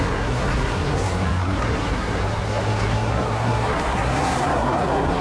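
Street traffic ambience: a steady low rumble of passing vehicles that swells briefly about four and a half seconds in and drops away at the end.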